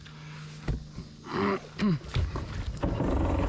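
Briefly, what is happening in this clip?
Two-stroke Sea-Doo jet ski engine at low idle.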